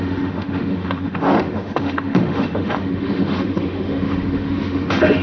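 Water buffalo's hooves scuffing and stamping on dry, dusty dirt as it shifts about, with scattered knocks, over a steady low mechanical hum.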